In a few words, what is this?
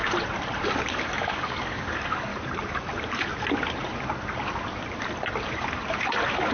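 water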